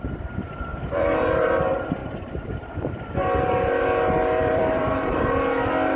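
Diesel locomotive air horn on an eastbound BNSF train sounding two blasts, a short one and then a long one of nearly four seconds. Wind rumbles on the microphone throughout.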